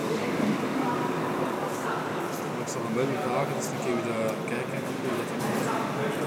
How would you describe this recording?
Very heavy construction works in the Oostende station, cold and foggy weather. On the platform 5 a train is leaving the station to Eupen.